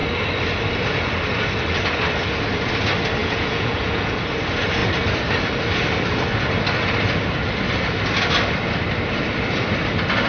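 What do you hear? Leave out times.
Freight train tank wagons rolling past: a steady rumble of steel wheels on rail with scattered clicks as the wheels cross rail joints.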